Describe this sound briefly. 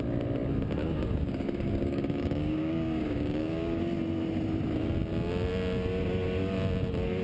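Kawasaki KX500 two-stroke single-cylinder dirt bike engine under way, its pitch rising and falling over and over as the throttle is opened and rolled off.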